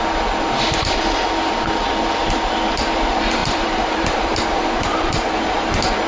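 Computer mouse clicking now and then, roughly once every half second to second, over a steady hiss and faint hum.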